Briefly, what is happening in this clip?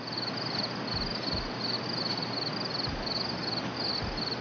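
Cricket-like insect chirping.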